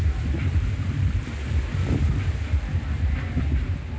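Wind buffeting the microphone: a loud, uneven low rumble that runs on without a break, with sea surf mixed in underneath.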